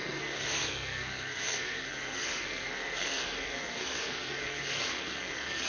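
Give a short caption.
Cordless hair clipper with a size 3 guard buzzing steadily as it cuts down the hair on top of the head.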